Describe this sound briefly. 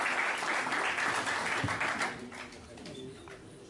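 Audience applauding steadily at the close of a lecture.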